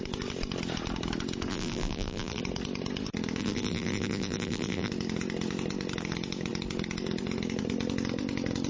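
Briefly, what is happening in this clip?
Echo two-stroke gas chainsaw being pull-started: a couple of short pulls on the starter cord.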